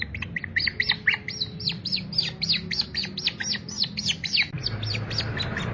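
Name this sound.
otter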